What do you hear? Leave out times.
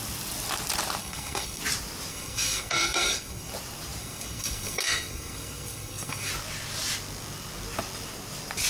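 Metal kitchen utensils clinking: tongs and a spoon knocking against a plate and a batter bowl in scattered sharp clicks.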